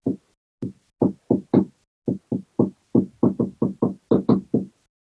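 Dry-erase marker tapping and stroking on a whiteboard as capital letters are written: a quick, uneven run of about sixteen short, light taps that stops shortly before the end.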